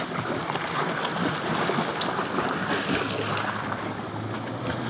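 V4 outboard motor running steadily with a low hum, which drops slightly about three seconds in, under a haze of wind and water noise.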